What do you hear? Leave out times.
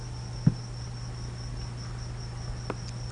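A cricket chirping in a continuous, rapidly pulsing high trill over a steady low hum.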